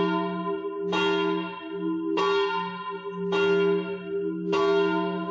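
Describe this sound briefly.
The smallest of a three-bell church peal, believed cast by L. Broili around 1956, swung on its own (rung a distesa) to call to the rosary.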